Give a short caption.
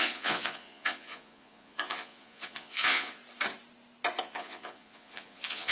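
Irregular sharp clicks and knocks from a plastic Jeep Grand Cherokee ZJ grille and a metal mesh insert being handled and pressed into place, more than a dozen spread out with pauses between, over a faint steady hum.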